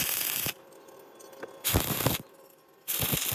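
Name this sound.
welding arc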